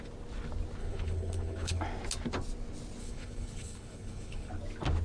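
Electric trolling motor humming steadily, holding the boat in place on spot lock, with a few sharp knocks about 2 s and again about 5 s in.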